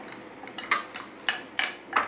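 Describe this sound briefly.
A spoon mixing a thick masala paste of chili paste and rice flour in a glass bowl, clinking against the glass now and then.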